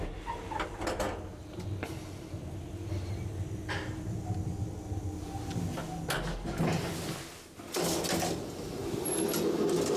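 Old HVILAN elevator car travelling in its shaft with a steady low hum and occasional clicks and knocks. A loud clunk comes near the middle and a louder metallic rattle about seven and a half seconds in as the car comes to a stop.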